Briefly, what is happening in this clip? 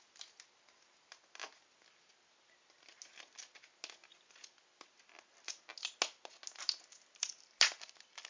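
Plastic shrink-wrap being picked at and peeled off a plastic toy capsule: irregular crinkling and tearing in short, scattered bursts as the stubborn wrapping comes away bit by bit.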